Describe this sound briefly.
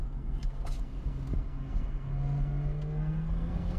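Turbocharged Lexus IS300's 2JZ-GE straight-six accelerating hard, heard from inside the cabin.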